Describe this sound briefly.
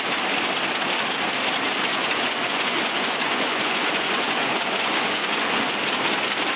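Automatic through-hole component insertion machine for PCB assembly running: a steady, dense rattling hiss that stays the same level throughout.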